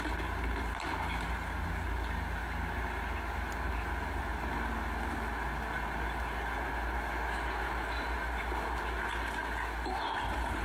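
Steady arena background noise with a constant low hum, as heard on a show-jumping broadcast. A few short faint tones sound near the end.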